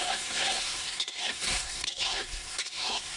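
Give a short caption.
Chopped onions sizzling in hot mustard oil in a large metal wok while a long metal spatula stirs them.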